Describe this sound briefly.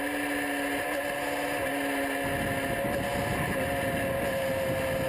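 Sport motorcycle engine running hard at speed on a racetrack, heard from a camera mounted on the bike. Its pitch rises and falls with throttle and gear changes.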